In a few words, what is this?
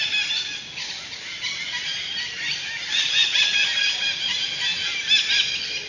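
animal calls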